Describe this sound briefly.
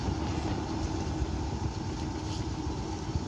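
Malkit 997 combine harvester running steadily, its unloading auger pouring soybeans into a trailer, with a steady hum from the machinery.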